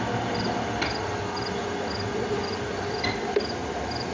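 A cricket chirping steadily, about two short high chirps a second, over a faint low hum, with a few sharp clicks, the loudest nearly three and a half seconds in.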